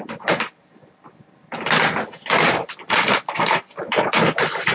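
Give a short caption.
Plastic cat food bag being handled: a few light taps and rustles.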